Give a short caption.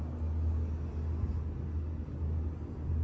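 Steady low rumble inside a Disney Skyliner gondola cabin as it travels along its cable.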